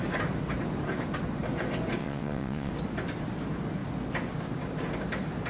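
Service cap being screwed by hand onto the service port of a tankless water heater's brass isolation valve: a scatter of small sharp metallic clicks over a steady low hum.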